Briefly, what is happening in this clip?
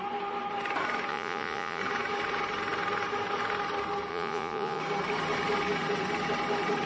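Double roller extrusion granulator running steadily, a machine hum with a steady whine over a hiss as the rollers press out compound fertilizer granules.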